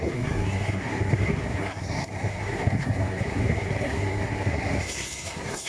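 A small boat engine running steadily.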